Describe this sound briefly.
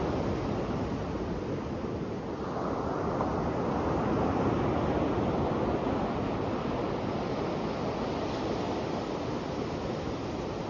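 Surf on a sandy beach.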